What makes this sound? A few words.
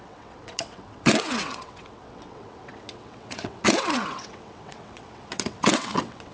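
impact wrench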